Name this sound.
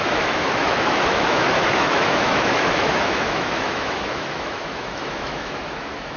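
rushing noise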